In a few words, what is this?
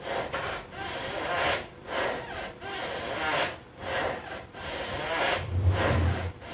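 hands rubbing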